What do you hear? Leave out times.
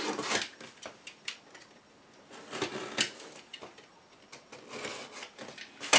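Cardboard parcel being cut open with a box cutter and handled: short scratchy cuts and rustles of cardboard and tape.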